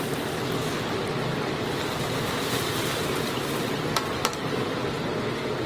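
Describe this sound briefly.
Chicken deep-frying in a large cauldron of hot oil, a steady sizzle, with a few sharp metal clinks and knocks of utensils against the pot.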